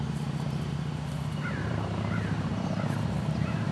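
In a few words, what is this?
engine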